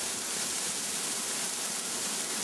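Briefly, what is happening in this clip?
Heavy rain pouring down in a thunderstorm, a steady loud hiss of a downpour with no break.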